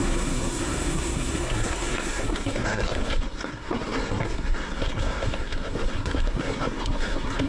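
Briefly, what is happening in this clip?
Mountain bike ridden over a dirt singletrack: tyre noise and the chain and frame rattling with many small knocks over bumps, over a steady low rumble of wind on the microphone.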